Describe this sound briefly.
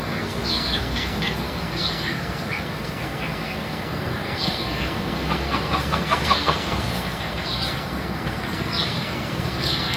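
Goslings peeping.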